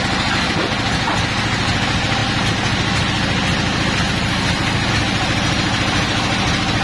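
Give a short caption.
Band sawmill machinery running steadily with a low engine-like hum, the saw idling between cuts while a log is loaded.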